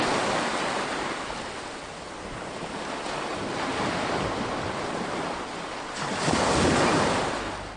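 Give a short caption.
Water running from a bathroom mixer tap into a sink.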